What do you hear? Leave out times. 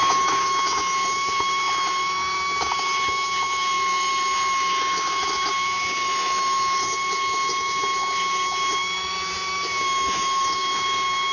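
Vacuum cleaner running steadily with a constant whine, its hose sucking up loose rust flakes and debris from a rusted-out generator drip pan.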